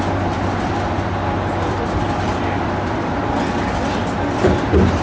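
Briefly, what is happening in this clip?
Steady engine and road noise heard inside a moving bus.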